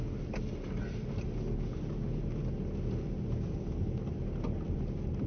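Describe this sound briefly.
Car driving slowly along a bumpy dirt forest track.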